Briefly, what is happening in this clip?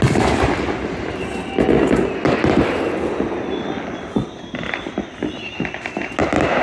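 Fireworks going off: an irregular run of sharp pops and cracks.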